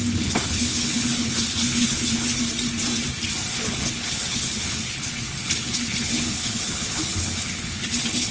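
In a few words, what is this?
kitchen faucet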